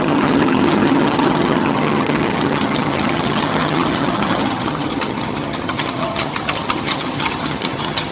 Vienna, Hofburg
The horse-drawn carriages Fiaker crossing the place. You hear the noise of cars, bikes and Fiaker on cobbled pavement.
Vienna, Austria, October 2011